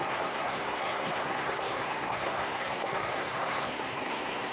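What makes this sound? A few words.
stream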